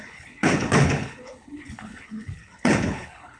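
Aerial firework shells bursting: four sharp bangs, each trailing off. Two come in quick succession just under a second in, another near three seconds, and one near the end.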